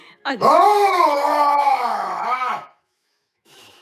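A man's long, strained, howling yell as he heaves a barbell up, sounding like a dog howling: it jumps up sharply in pitch at the start, then wavers for about two and a half seconds before breaking off.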